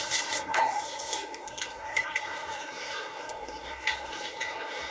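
A metal spoon tapping and scraping on a glass tabletop, with one sharp, ringing clink about half a second in and a few fainter taps after.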